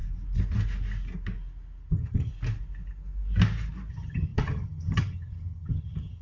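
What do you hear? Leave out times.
Knife and gloved hands working a whole mackerel on a plastic cutting board: irregular knocks of the blade and fish against the board, with short wet scrapes and squelches as the fish is rubbed and cut.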